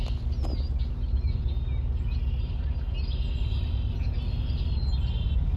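Songbirds chirping and singing in short phrases over a steady low rumble, which grows slightly louder near the end.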